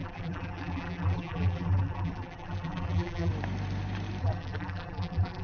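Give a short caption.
JCB 3DX backhoe loader digging: its diesel engine runs steadily while the rear bucket scrapes and crunches into soil and stones.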